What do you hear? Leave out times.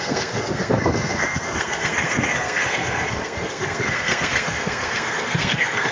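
Passenger train running at speed, heard from a coach: a steady rumble with wheels clattering over the rail joints.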